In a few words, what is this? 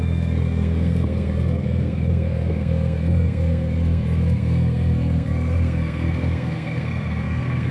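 motorcycle engine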